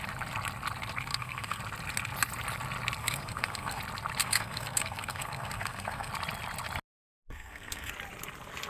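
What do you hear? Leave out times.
A pot of taro and snails in coconut milk boiling hard, with steady bubbling and popping.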